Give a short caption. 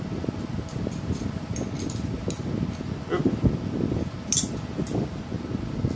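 Small steel fasteners, T-nuts and M5 screws, clicking and clinking against an aluminium rail and plate as they are handled and fitted, a few sharp clicks over a low rustle of handling.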